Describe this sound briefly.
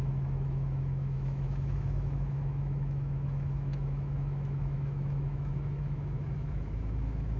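Car engine and road noise heard from inside the cabin while driving, a steady low rumble.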